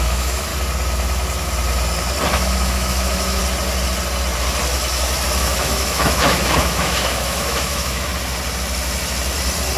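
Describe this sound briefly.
Long-reach excavator's diesel engine running steadily, with a few short knocks over it.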